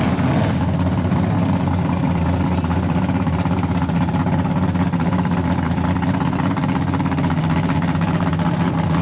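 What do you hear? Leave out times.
Car engine running steadily, a constant low drone that holds the same pitch throughout.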